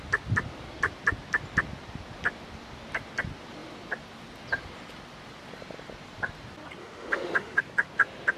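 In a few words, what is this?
animal calls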